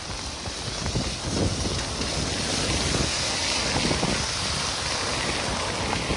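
Hurricane wind buffeting the microphone over a steady hiss of wind-driven rain, with a stronger gust near the end.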